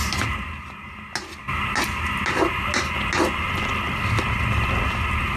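Pot of pork and guava sinigang simmering: a steady hiss, with a handful of sharp clicks about one and a half to two and a half seconds in.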